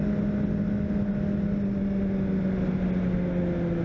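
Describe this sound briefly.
Honda CBR600RR inline-four engine running at a steady cruise, with wind noise on the microphone.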